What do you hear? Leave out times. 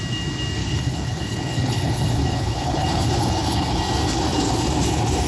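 Tram running on its rails as it approaches, a low rumble growing steadily louder.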